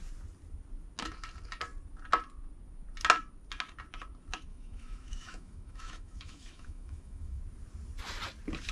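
Scattered light clicks and taps of metal engine parts and tools being handled, with a brief rustle about eight seconds in.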